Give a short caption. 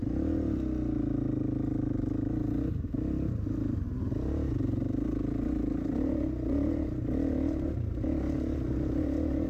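Dirt bike engine running at a fairly steady pace along a rough trail.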